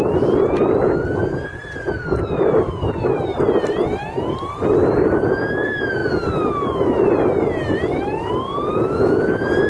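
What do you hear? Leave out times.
Fire engine siren wailing.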